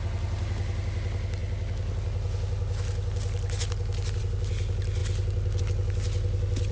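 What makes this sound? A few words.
car engine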